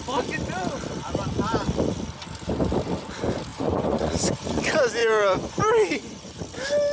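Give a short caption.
Wind rumbling on the microphone while riding along with a group of road cyclists, with wordless calls from a rider.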